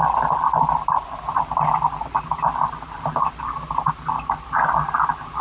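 A thin stream of water poured into a Hario glass teapot onto loose black tea leaves, a steady bubbling splash that grows quieter as the pot fills and cuts off at the end when the pour stops.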